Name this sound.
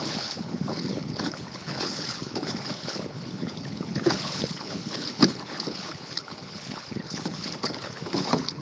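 kayak paddle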